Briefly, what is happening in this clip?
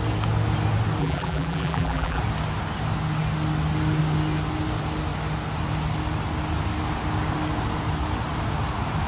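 Crickets trilling in one steady, unbroken high-pitched note, over a low droning hum.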